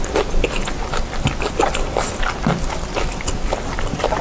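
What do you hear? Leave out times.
Close-up eating sounds: wet chewing, biting and crunching of spicy stir-fried squid and pork belly with glass noodles.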